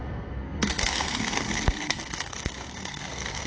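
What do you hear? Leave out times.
MIG welding arc crackling steadily as it lays weld on a steel shaft, with a low steady hum underneath and a couple of sharper pops.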